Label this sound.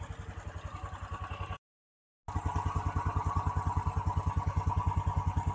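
motorcycle engine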